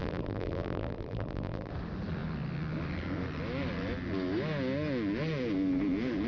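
250-class motocross bike engine being ridden hard, heard from an onboard camera, over a steady rush of noise. Its pitch climbs and drops quickly and repeatedly in the second half as the throttle is worked.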